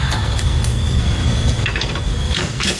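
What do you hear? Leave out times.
Cordless impact tool running in short bursts.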